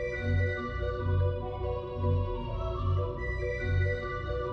Fläsch, Schweiz - Orgelspiel in der Kirche
Bei einer Gesangsprobe. Der Organist Konrad Weiss improvisiert in einer Pause auf der kleinen Kirchenorgel. Wie so oft drücke ich zu spät auf den Rec Knopf.
Juni 1998